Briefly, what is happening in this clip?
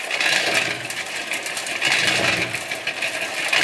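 Small electric cement mixer turning a batch of concrete, with gravel and mix rattling and tumbling in the steel drum.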